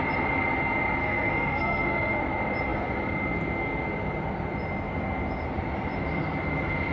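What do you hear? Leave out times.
Steady mechanical rumble with a constant high-pitched whine over it, unbroken throughout.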